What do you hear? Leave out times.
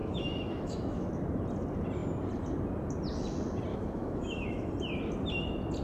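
American robin singing.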